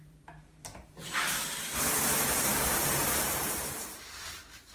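A shower mixer valve is turned with a couple of faint clicks, then the shower head comes on with a loud, steady hiss of spraying water that fades after about four seconds.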